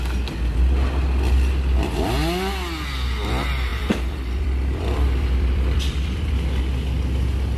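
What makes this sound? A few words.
chainsaw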